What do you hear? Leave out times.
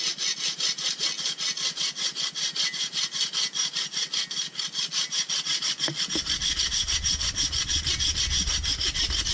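Hand saw cutting through the hard, bone-dry trunk of a dead standing tree in fast, steady strokes.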